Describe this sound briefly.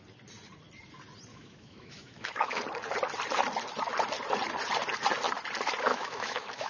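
Water sloshing and splashing in a plastic basin as a toy truck is scrubbed clean by hand.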